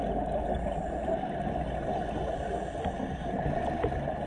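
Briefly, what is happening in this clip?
Muffled underwater noise picked up through a camera's waterproof housing: a steady low rush of water with faint scattered clicks.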